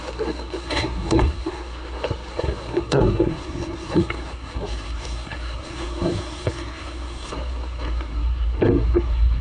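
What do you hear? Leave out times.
Dishes being hand-washed in a sink full of soapy suds: wet rubbing and swishing as a sponge scrubber and rubber-gloved hands work a bowl under the foam, with several sharp knocks of dishes and utensils against each other and the sink.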